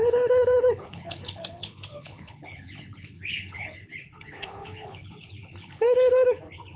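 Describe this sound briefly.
Free-range chickens clucking while Muscovy ducks feed from a bucket of wet feed, with many quick pecking and bill clicks.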